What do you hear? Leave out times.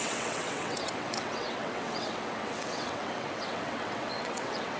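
A GO Transit bilevel commuter train rolls slowly over the tracks with a steady rumble and scattered clicking of wheels over rail joints and switches.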